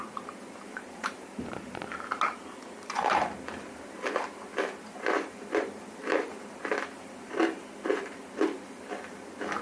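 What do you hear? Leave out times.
Dry grey clay lumps bitten and crunched right at a lavalier microphone.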